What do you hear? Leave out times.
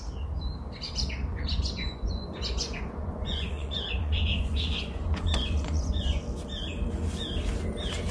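Small songbirds chirping and singing, short repeated trilling phrases coming again and again, over a low steady rumble.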